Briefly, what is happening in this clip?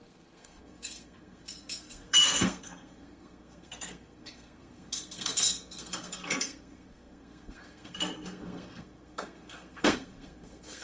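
Clean dishes and cutlery being taken out of a wire dish rack and put away: scattered clinks and clatters of crockery and utensils.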